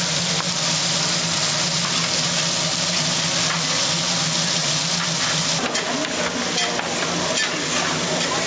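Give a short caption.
Busy fish-grilling stall ambience: a steady low machine hum under a dense hiss, with people's voices in the background.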